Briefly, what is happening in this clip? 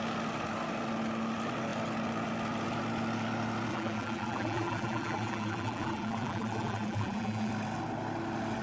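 Walk-behind petrol lawn mower running steadily as it is pushed across the lawn, cutting grass.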